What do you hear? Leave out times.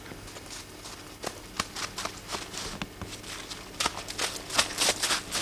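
Footsteps crunching and scuffing in snow.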